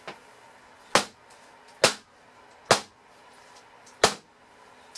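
Loaf soap mold full of freshly poured goat milk soap batter banged down on a work surface: one light knock, then four loud, sharp knocks about a second apart, to settle the batter and knock out air bubbles.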